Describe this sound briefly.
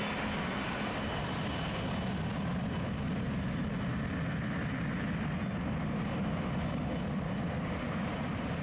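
Jet airliner engines running as aircraft taxi and take off.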